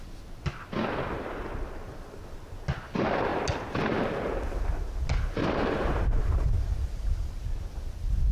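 Four shotgun shots spread over about five seconds, each a sharp crack followed by about a second of rolling echo.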